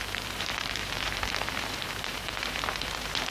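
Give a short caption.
Small wood campfire crackling, with a dense, steady run of small sharp pops and snaps.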